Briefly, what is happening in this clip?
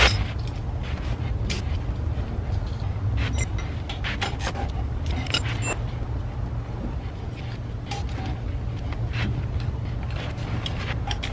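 Scattered small metallic clicks, clinks and scrapes of hand work on an electric golf cart motor's wiring, nuts and terminals being handled.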